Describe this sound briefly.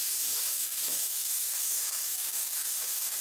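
Mini baking soda and citric acid bath bombs fizzing as they dissolve in a bowl of water. The steady high hiss slowly fades as they break down.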